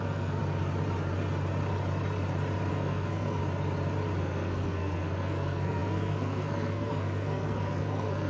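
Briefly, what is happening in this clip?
Farm tractor's diesel engine running steadily, heard from the driver's seat inside the cab while it pulls a disc harrow through the field.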